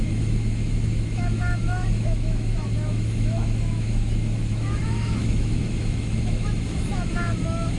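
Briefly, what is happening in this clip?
Cabin noise of a Boeing 777-300ER taxiing on its GE90-115B engines: a steady low hum at an even level, without the build-up of a take-off roll. Passengers' voices can be heard talking faintly now and then.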